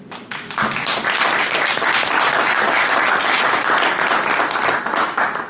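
Audience applauding: a small group clapping that starts about half a second in, holds steady, and dies away near the end.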